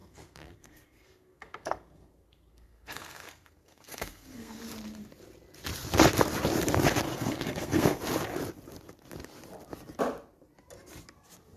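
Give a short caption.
Crinkling, crackling handling noise of a clear plastic dish and the black glitter material in it being scraped and prodded.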